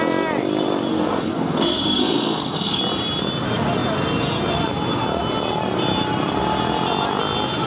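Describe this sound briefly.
Many small motorcycles running together at low speed in a crowded motorcade.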